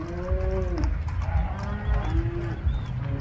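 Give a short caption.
A herd of cattle on a drive mooing, several cows calling one after another with some calls overlapping, over a steady low rumble.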